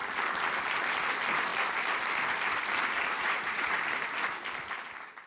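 Audience applauding, many hands clapping at once, fading out near the end.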